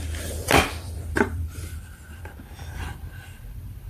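Sharp knocks and taps from a perfume presentation box being opened out and handled: three in the first second and a half, the middle one the loudest, then a fainter tap.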